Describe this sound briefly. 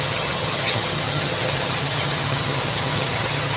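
Radish strips, tomato and green chillies frying in hot oil in a pan: a steady, even sizzle, with a couple of faint ticks.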